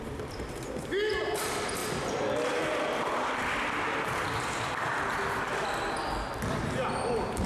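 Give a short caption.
Basketball game sounds in an echoing sports hall: a ball bouncing on the court, and voices.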